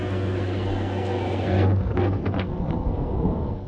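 Steady low hum of a window air-conditioner unit, with a few soft knocks and rustles from the camera being handled up close in the second half.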